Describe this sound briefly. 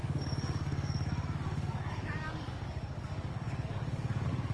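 Small motorbike engine idling close by, a steady rapid putter, with faint voices in the background.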